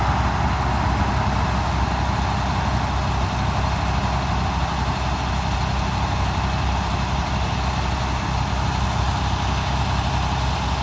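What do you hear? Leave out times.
Steady road traffic noise, a continuous rumble of passing vehicles.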